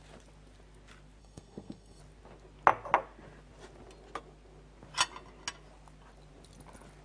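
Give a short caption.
Sparse clinks and knocks of a spoon and dishes.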